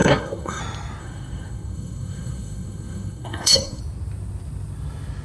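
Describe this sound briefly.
Cordless impact driver tightening a mower blade bolt onto a deck spindle.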